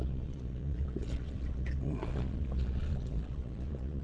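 Wind buffeting the microphone in a steady low rumble, with a few light knocks and rustles from handling a caught fish and gear in an inflatable boat.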